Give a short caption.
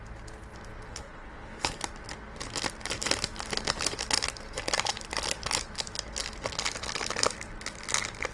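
Clear plastic wrapping on a small puzzle box crinkling and tearing as it is peeled off by hand.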